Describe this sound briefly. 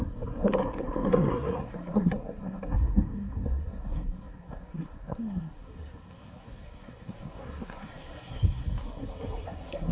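Muffled underwater noise of a freediver swimming with a speargun: water rushing and gurgling past the camera.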